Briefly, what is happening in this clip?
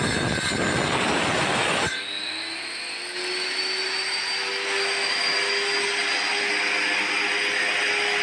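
Heavy angle grinder cutting grooves into a brick wall: a harsh gritty grind over a high whine.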